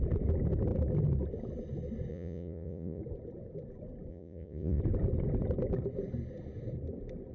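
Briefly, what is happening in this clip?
Scuba breathing heard underwater through a regulator: a hissing inhale.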